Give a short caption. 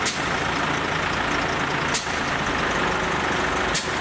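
Heavy diesel snow-clearing machinery running: a motor grader's engine rising in pitch as it revs.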